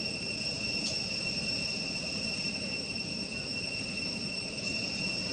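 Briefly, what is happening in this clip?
A continuous high-pitched insect trill, heard as one steady tone that never breaks, over a low background rumble.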